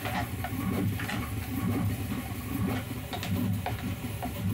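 Hand screwdriver driving a short screw through a plastic lid into a 3D-printed plastic part: faint, irregular small clicks and ticks, over a steady low hum.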